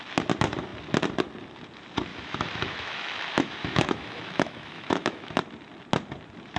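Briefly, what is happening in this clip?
Pains Fireworks display: aerial shells bursting in rapid, continuous succession, sharp bangs one after another over a steady crackle.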